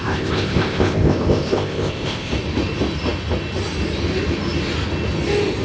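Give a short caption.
Loaded covered hopper cars rolling past: a steady rumble of steel wheels on rail with irregular clacks, and a grade-crossing bell ringing at an even beat.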